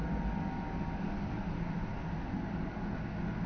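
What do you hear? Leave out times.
Kintetsu electric train with GTO-thyristor inverter drive running at speed, heard from inside the car.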